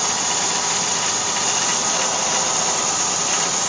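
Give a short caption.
CNC milling machine running steadily while machining an aluminum bar: a loud, even hiss with a steady whine from the spindle.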